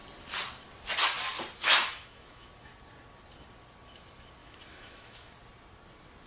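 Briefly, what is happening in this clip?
Hand work at an electric motor's wiring terminal box.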